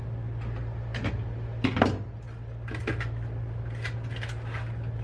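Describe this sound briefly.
Screwdriver scraping and prying at a fluorescent lamp ballast's sheet-metal housing and circuit board, with many irregular metallic clinks and rattles, over a steady low hum.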